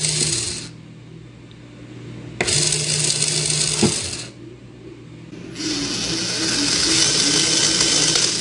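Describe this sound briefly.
REV Robotics DC gearmotor spinning a wheel under joystick control, its gearbox whirring and rattling in four runs. The first two start at full speed at once; the last two speed up gradually, since the motor's speed follows how far the stick is pushed.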